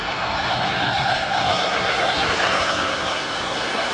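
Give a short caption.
Jet engines of a Boeing 777X, its twin GE9X turbofans, climbing out after takeoff and passing overhead.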